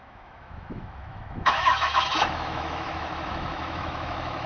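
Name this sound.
diesel engine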